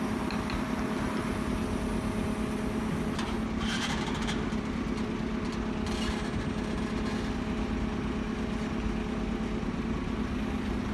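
Heavy diesel engine of construction machinery running at a steady speed, with two brief noisier bursts about three and a half and five and a half seconds in.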